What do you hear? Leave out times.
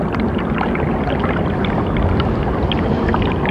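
Steady ambient meditation soundscape: a low hum under a dense, water-like noisy texture with fine crackles, unchanging throughout.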